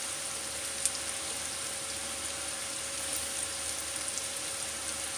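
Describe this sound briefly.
Coated chicken thigh pieces (karaage) sizzling steadily as they deep-fry in hot oil in a frying pan, with a few scattered sharp pops.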